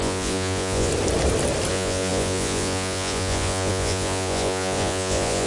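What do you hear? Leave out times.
Waterfall: a steady, even rush and patter of falling water splashing, like heavy rain.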